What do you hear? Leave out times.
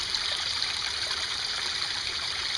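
Pump-fed backyard pond waterfall: water trickling and splashing steadily down a stack of granite rocks into the pond.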